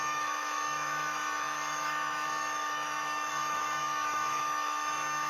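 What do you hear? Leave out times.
Outrigger boat engine running at a steady speed: a constant hum that holds one pitch throughout.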